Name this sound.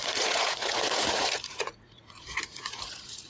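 tissue paper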